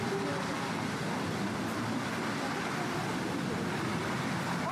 Wiesbaden, Kurpark, Gespräch
fontäne, Umgebungsgeräusche und Telefonierer ...
Wiesbaden, Germany